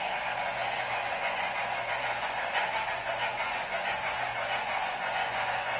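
HO-scale Broadway Limited Imports N&W Y6b model steam locomotive with Paragon3 sound, running with a long freight train: the onboard steam sound mixed with the wheels of the model cars rolling on the track, a steady noise.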